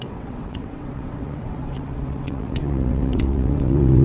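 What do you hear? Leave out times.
Lock pick and tension wrench working the pins inside an Illinois Duo padlock: scattered light metallic clicks and ticks, a dozen or so spread irregularly.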